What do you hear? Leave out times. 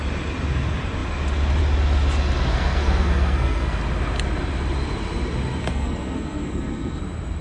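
Class 755 Stadler FLIRT bi-mode multiple unit running on diesel as it approaches and passes close by, a deep engine rumble and wheel-on-rail noise.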